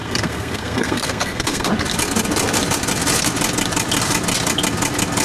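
Rapid, irregular clicking and clattering, growing denser about two seconds in, over steady background noise.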